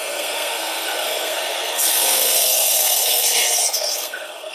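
Miter saw motor running, then its blade cutting into plywood about two seconds in with a louder, brighter sawing noise for about two seconds. Near the end the motor is switched off and the blade winds down, falling in pitch.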